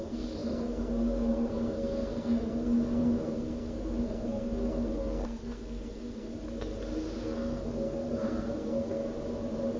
selva, calle de ses escoles, wind in the cellar
morning wind in the cellar of a house
soundmap international: social ambiences/ listen to the people in & outdoor topographic field recordings
7 August 2009, ~17:00